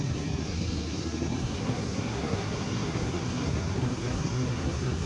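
Steady low rumble of a vehicle engine idling, with a few held low tones under an even hiss.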